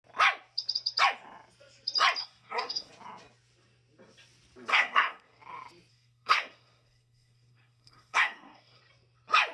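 Young Schipperke barking again and again: about ten sharp barks, some single and some in quick pairs, with short pauses between them.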